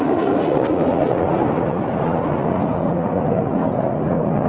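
Military fighter jet's engine roar during a low airshow pass, a loud steady rush of noise.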